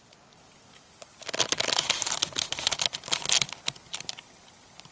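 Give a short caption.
Crinkling, rustling handling noise on the camera's microphone, in two bouts.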